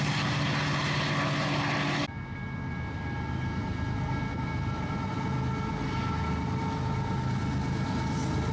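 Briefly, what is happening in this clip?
Metra bilevel commuter train running past at close range: steady wheel-on-rail noise with a low locomotive drone.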